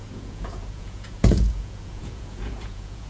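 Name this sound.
object set down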